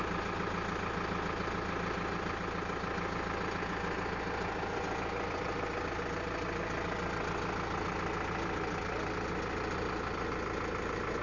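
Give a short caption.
Zetor Forterra 150 HD tractor's four-cylinder diesel engine idling steadily, heard from the rear of the tractor.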